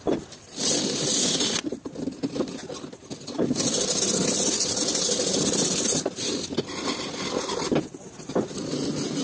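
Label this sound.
chisel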